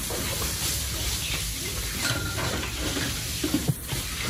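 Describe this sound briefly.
Steady hiss of running water with scattered small clicks and knocks, and a few short grunts from piglets.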